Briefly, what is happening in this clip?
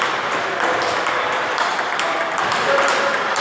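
Table tennis balls clicking against bats and tables in quick, irregular ticks from several tables being played at once.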